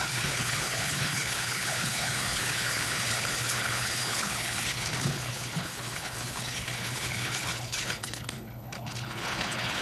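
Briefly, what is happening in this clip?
A motorized toy train engine's small geared motor whirring steadily.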